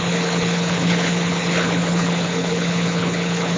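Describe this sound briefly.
Dough rings deep-frying in a wok of hot oil, a steady sizzle, with a steady low electrical hum beneath it.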